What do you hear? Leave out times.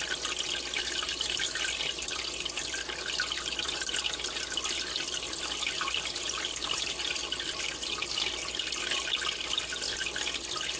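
Aquarium water trickling and bubbling steadily, a fine patter of tiny splashes over a constant hiss.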